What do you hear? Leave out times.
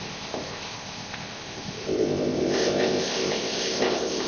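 Fish pieces, bell pepper and onion sizzling in sauce in a hot black wok, with a metal ladle scraping and knocking against the wok as the food is tossed.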